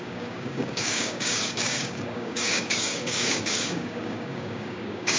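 Aerosol spot blender sprayed in a series of short hissing bursts, each under half a second, over a fresh 2K top coat to melt the dry overspray specks into the finish.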